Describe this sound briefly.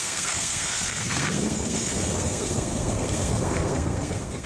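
Wind rushing over the camera microphone, with the steady hiss and scrape of skis sliding on packed snow as the filming skier glides downhill.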